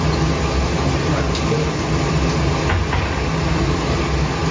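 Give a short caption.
Steady low drone of a kitchen range hood's exhaust fan running, with the gas burner lit under a wok of heating oil.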